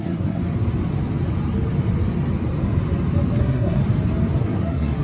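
Seoul Subway Line 4 electric train pulling out of a station and picking up speed, heard from inside the carriage: a steady low rumble that slowly grows louder, with a faint whine rising in pitch.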